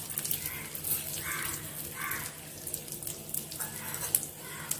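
Coriander seeds crackling faintly on a hot iron griddle with a little oil: scattered tiny ticks and pops as they begin to dry-roast, over a low steady hum.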